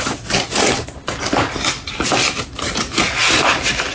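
Paper banknotes rustling as they are handled and slid into a clear plastic pouch in a ring binder: a faint, irregular run of soft crinkles and scrapes.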